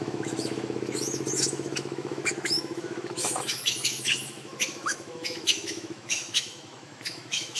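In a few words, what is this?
engine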